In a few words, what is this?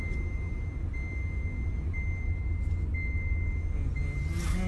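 car chime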